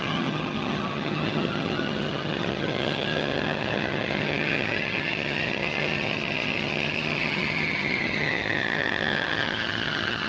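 Boeing B-52H Stratofortress on its takeoff roll, its eight turbofan engines at takeoff thrust: a loud, steady jet noise with a high engine whine that rises in pitch and then falls from about seven seconds in as the bomber passes.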